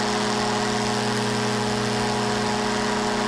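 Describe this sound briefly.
Powered parachute's engine and propeller running steadily in flight, heard close up from the airframe: a constant, even engine hum that holds one pitch.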